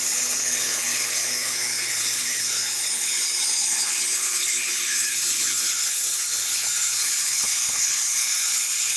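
Electric angle grinder running steadily under load, its disc biting into a length of steel tubing, with a steady motor hum under the high grinding noise.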